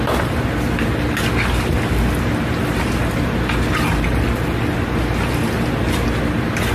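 Spoon stirring creamy pasta in a pan: wet squishing with a few short, sharp taps of the spoon on the pan, over a steady low hum.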